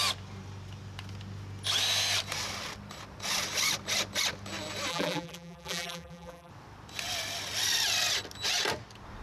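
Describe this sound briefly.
Cordless drill and impact driver running in short trigger bursts, each spinning up and stopping, drilling oversized pilot holes and driving 1 5/8-inch deck screws through plastic lattice. A couple of sharp clicks fall between the bursts.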